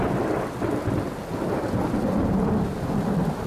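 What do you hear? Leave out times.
Thunder rumbling over steady rain.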